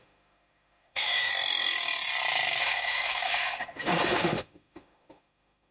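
Homemade mini-motor spin-art rig with a paint-loaded CD: a loud mechanical rasping whir for about two and a half seconds, then a second shorter burst, then a few faint clicks.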